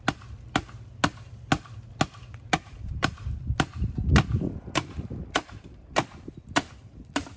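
The sharpened edge of a TAC9ER folding multitool shovel's blade chopping into a tree branch, in a steady rhythm of about two strikes a second. A brief low rumble comes about halfway through.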